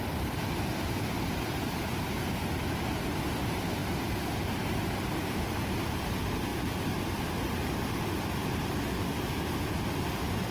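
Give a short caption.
Steady, unbroken rushing of whitewater rapids in a river.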